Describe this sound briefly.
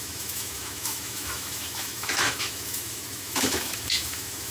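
A handful of light, scattered knocks and scrapes of a chef's knife and hand on a wooden chopping board as the seeds and pith of a bell pepper are cleared away, over a faint steady background.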